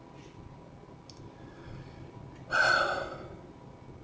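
A person sighs once, a short breath out about three-quarters of the way through that fades away; otherwise near silence, with a faint click a little over a second in.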